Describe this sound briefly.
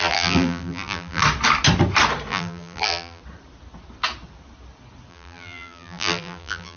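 A cat's cries.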